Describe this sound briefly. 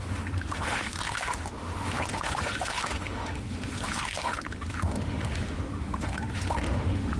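Wet black sand cement squeezed and crumbled by hand in a plastic tub of water: sloshing and splashing in irregular swells.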